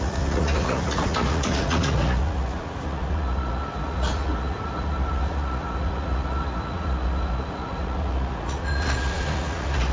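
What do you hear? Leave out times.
Hankyu 5300 series electric train standing at a subway platform, its equipment giving a steady low hum.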